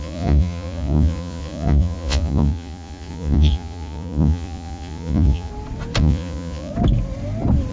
Peugeot 206 - Windscreen Wiper
car, 207, vehicle, peugeot